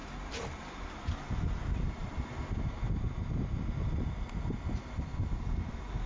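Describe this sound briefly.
Homemade CNC mill running: a steady whine of several held tones from its spindle and stepper motors as an insert face cutter mills a T-slot nut.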